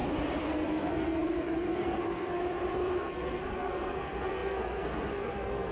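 Metro train running in the station: a steady rumble with a humming motor whine that rises a little in pitch in the first second or so, then holds and slowly fades.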